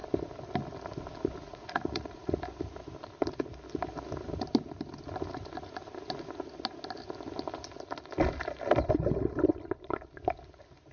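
Sound picked up by a recorder lowered down a 22 m deep borehole: irregular knocks and crackles over a low rumble and a steady hum, with a burst of louder thumps about eight and a half seconds in before it fades near the end. The uploader takes these for rock drilling and blasting from a tunnel being dug underground.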